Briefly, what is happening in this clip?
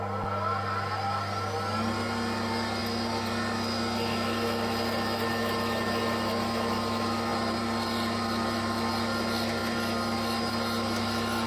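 Small benchtop metal lathe switched on.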